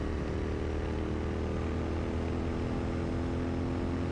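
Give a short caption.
Royal Enfield 650 parallel-twin motorcycle engine running at a steady highway cruise.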